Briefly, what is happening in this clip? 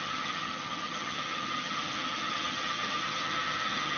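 Band sawmill running steadily while a curved log is fed through the blade and sawn into a slab: an even mechanical din with a steady high hum.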